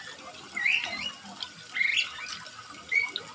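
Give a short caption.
Songbirds in a walk-in aviary calling: many short, high chirps and squawks from several birds, scattered throughout.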